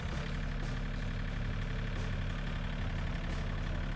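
An engine running steadily at an even speed, loud and close.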